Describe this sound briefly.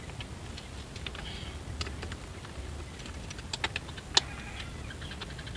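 Small, scattered metallic clicks and taps from an 8 mm socket wrench turning out the bolts of a scooter's CVT cover.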